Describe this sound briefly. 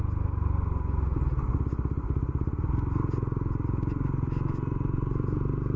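TVS Ronin 225's single-cylinder engine running steadily under way, mixed with road and wind noise.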